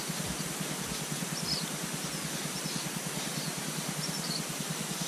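A steady low drone of an idling engine, pulsing rapidly, with a few faint high bird chirps over it.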